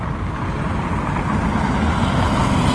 Sound effects > Vehicles
A car passing by from distance near insinnöörinkatu 60 road, Hervanta aera. Recorded in November's afternoon with iphone 15 pro max. Road is wet.
tampere, vehicle, rain